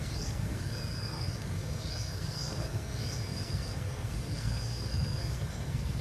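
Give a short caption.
Outdoor rural ambience.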